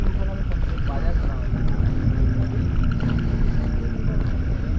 a night walk along the ghats during a black out - the frogs kept me company, some sadus by their fires and fire works... march 2008
uttar pradesh, india